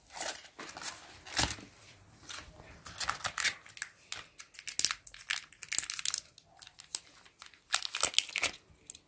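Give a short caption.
Paper leaflets and accessory packaging from a phone box being handled.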